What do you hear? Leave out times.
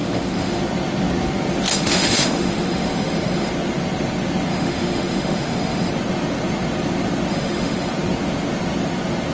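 Steady low mechanical hum of a running machine.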